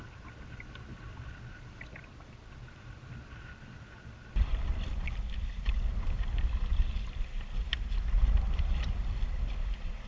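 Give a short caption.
Wind buffeting the microphone and small waves lapping against a kayak's hull, with scattered light clicks and splashes.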